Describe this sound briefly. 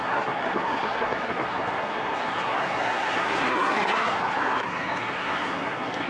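Freeway traffic passing: steady road and tyre noise.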